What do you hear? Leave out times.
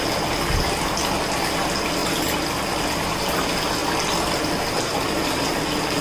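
Homemade cement tabletop waterfall fountain running: water falling in thin streams and spilling down a channel into its basin, a steady, even water sound.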